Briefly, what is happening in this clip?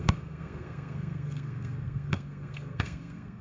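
Basketball bouncing on a concrete driveway after dropping through the hoop: four sharp thuds at uneven intervals, over a low steady hum.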